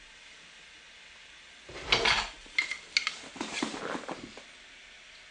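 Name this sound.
spoon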